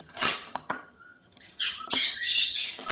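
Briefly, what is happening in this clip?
Chef's knife chopping carrots on a plastic cutting board.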